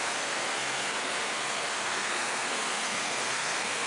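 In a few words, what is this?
water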